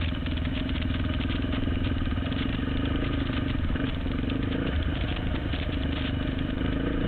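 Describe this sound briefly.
Off-road vehicle engine running at low trail speed, its pitch rising and falling with the throttle, with occasional knocks and clatter from the machine over rough ground.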